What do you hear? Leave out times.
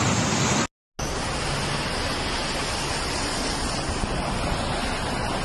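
Swollen floodwater rushing, a steady full-range roar.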